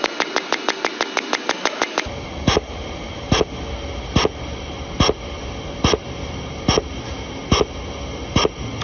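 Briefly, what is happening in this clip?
Handheld Drader-style plastic extrusion welder working along a seam, over a steady faint hiss.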